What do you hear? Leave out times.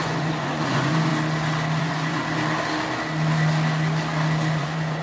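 Steady hum of a belt-driven meat bowl cutter's electric motor running, a low drone that weakens briefly now and then.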